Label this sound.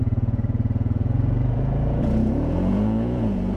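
ATV engine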